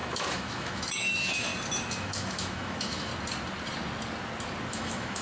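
Metal hand tool clicking and clinking against a screw in a motorcycle's plastic fairing as the screw is worked loose. One sharp metallic clink about a second in rings briefly, followed by light ticks about twice a second.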